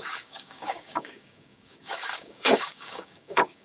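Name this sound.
drill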